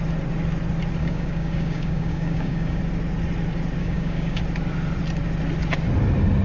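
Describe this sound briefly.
Car engine idling, heard from inside the cabin as a steady low hum with a few faint clicks.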